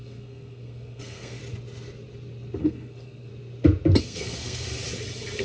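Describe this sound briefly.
Light scattered clicks and taps of kitchen handling over a steady low hum.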